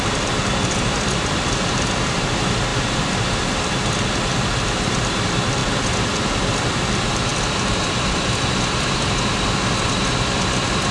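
Steady aircraft cabin noise: engine drone with a low hum under a wide rushing hiss of airflow.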